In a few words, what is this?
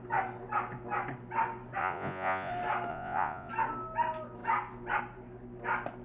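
dog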